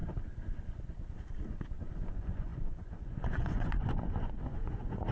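Wind buffeting the microphone as a steady low rumble, with a few knocks and clatter of handling on the boat deck about three and a half to four seconds in.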